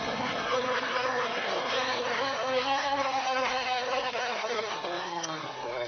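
Cheap plastic bicycle 'exhaust' flicked by the turning wheel's spokes, making a fast motorbike-like buzz. The pitch holds steady, then falls from about four and a half seconds in as the bike slows down.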